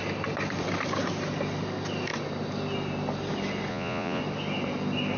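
A few sharp clicks and knocks in the first half, the loudest about two seconds in, from the camera being handled and moved, over a steady low hum and faint, intermittent high chirping.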